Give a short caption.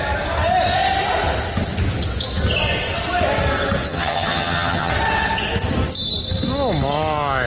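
Basketball game sounds on a hardwood gym floor: a ball being dribbled and bouncing, indistinct voices, and a few short high squeaks, all echoing in a large gym.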